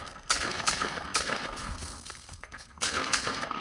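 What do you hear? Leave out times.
Footsteps crunching on gravel.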